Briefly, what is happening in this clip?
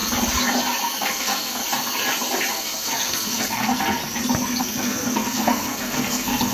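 Water running steadily in a gents' toilet's plumbing, a continuous trickle with faint drips and splashes.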